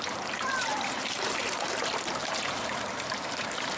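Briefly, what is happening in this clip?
Hot-spring water running and trickling into a stone pool.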